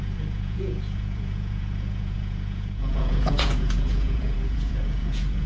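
Steady low mechanical hum. About three seconds in it becomes a louder low rumble, with a few sharp knocks and clunks soon after and again near the end, as feet step up into the back of a van.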